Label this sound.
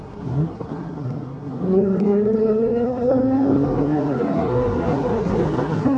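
car engine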